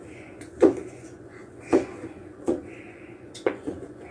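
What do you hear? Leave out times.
Kitchen knife chopping cooked chicken on a plastic cutting board.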